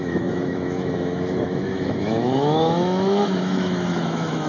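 Sport motorcycle engine running under throttle: a steady note, then revving up from about two seconds in and easing back off over the last second or so.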